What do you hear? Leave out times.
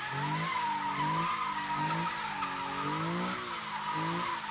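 Car tyres squealing without a break as a car slides sideways in tyre smoke, the squeal wavering in pitch.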